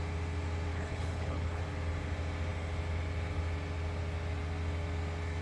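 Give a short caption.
Boom lift's engine idling steadily, a low, even drone with no change in speed.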